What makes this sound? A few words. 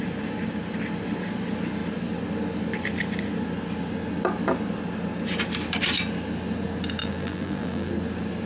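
knife parts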